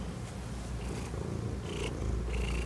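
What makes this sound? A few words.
cat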